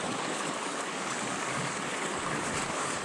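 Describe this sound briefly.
Steady rush of a fast-flowing creek.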